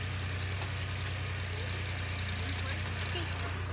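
Tractor engine running steadily, a low even drone, as it pulls the hayride wagon.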